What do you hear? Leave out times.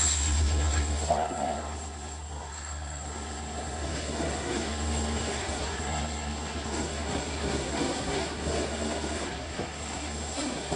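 Diesel-electric locomotive hauling a passenger train approaches and passes underneath, its engine running with a deep steady drone.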